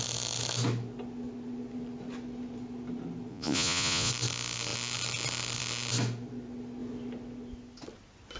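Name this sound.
arc welder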